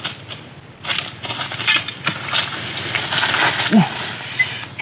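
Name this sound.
footsteps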